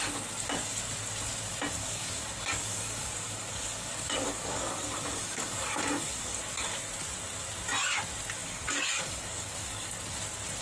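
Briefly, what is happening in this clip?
A spatula stirring chopped okra into thick masala in a nonstick kadhai.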